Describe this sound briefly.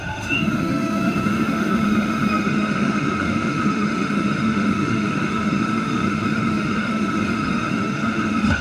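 YG(B)461G air permeability tester's suction fan starting up with a brief rise in pitch.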